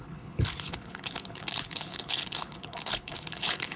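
A foil trading-card pack wrapper crinkling and tearing as it is opened by hand: from about half a second in, a dense, irregular run of crackles, after a couple of soft thumps.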